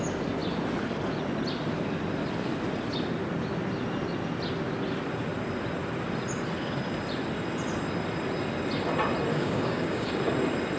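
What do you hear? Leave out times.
Steady city street noise at a tram stop.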